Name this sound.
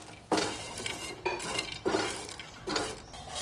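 spatula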